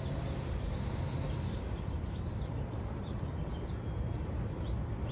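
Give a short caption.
Outdoor background sound: a steady low rumble with small birds chirping briefly and repeatedly.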